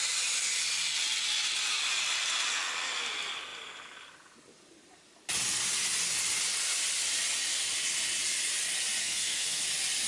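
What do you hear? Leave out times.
N-gauge model electric trains running on the layout track.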